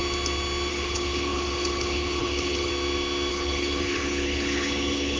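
A 3D printer running: a steady hum made of several held tones, with a couple of faint ticks.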